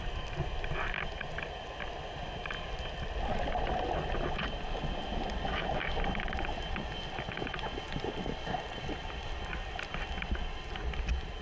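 Underwater ambience picked up by a camera in a waterproof housing: a muffled low rumble and wash of water with scattered sharp clicks and crackles.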